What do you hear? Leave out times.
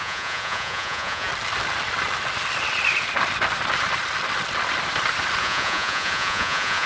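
Steady running noise of a road vehicle in motion, heard from on board: engine, tyre and wind noise with no sharp events.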